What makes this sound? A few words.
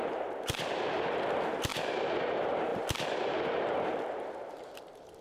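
shotgun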